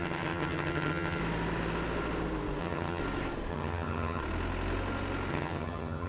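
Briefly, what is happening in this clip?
Cat 420F backhoe loader's diesel engine working under load, its pitch rising and falling repeatedly as the machine drives and pushes snow with a front pusher blade.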